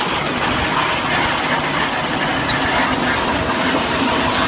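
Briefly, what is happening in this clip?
Tractor-driven two-row potato combine harvester running while it digs.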